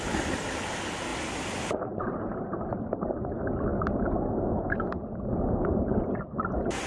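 Rushing water of a waterfall pouring into a pool, a steady roar. From about one and a half seconds in, for about five seconds, it turns muffled and dull, with scattered bubbling pops, then comes back clear.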